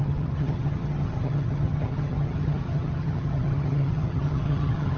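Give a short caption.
Scania truck cruising on a motorway, heard from inside the cab.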